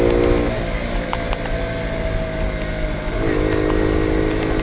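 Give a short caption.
Jawa Betka 50 moped engine running under way, heard from the rider's seat.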